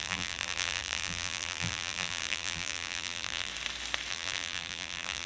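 Aged-kimchi cabbage rolls frying in oil in a nonstick pan: a steady sizzle with scattered small crackles.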